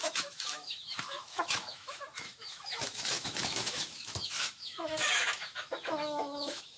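Chickens clucking, with short bursts of wing flapping and scuffling. A longer pitched call comes about five seconds in.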